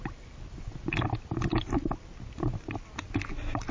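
Sea water sloshing and splashing against a camera held at the waterline, in irregular low splashes, while a Bichon Frise dog paddles close by.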